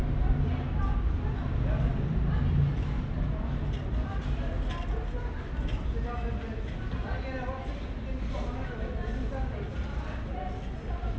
Weidengasse, Köln - Friday evening street ambience
street ambience Weidengasse Köln
(Sony PCM D50 + Primo EM172)